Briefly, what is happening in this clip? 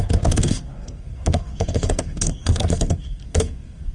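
Typing on a computer keyboard: a quick run of keystrokes, a short pause.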